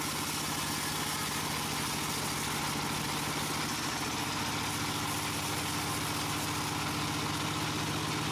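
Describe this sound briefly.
Large band sawmill running steadily: a constant machine drone with a low hum.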